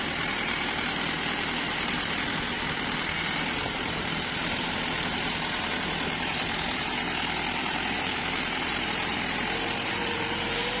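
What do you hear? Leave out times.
Mahindra Yuvo tractor's diesel engine running steadily under load as the tractor drives through a wet, muddy field.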